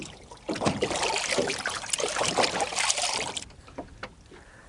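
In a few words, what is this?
splashing water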